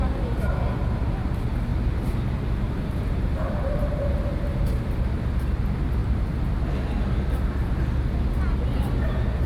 Xuecheng Rd., Sanxia Dist., New Taipei City - In the Plaza
In the Plaza Community, Traffic Sound, Child, Dogs barking
Binaural recordings, Sony PCM D50+Soundman okm